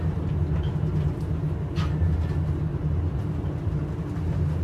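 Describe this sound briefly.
Steady low rumble inside a Schindler 7000 high-rise elevator car travelling upward at high speed.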